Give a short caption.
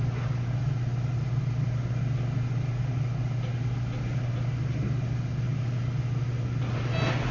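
A steady low hum over faint room noise, unchanging throughout.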